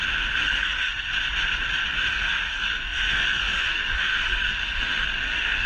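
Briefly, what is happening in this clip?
Wind rushing over the microphone of a camera on a bicycle speeding downhill, with a low rumble underneath.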